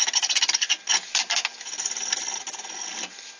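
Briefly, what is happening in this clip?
Hacksaw cutting through a steel bar clamped in a vise, in steady back-and-forth strokes.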